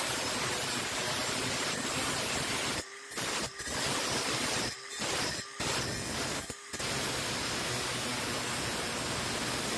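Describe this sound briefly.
Milwaukee M18 FUEL 6-inch brushless cordless angle grinder grinding a broken steel stub off a rusty post.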